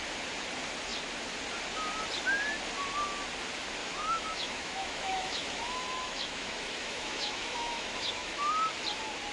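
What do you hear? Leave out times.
Steady hiss of rain falling on lake water.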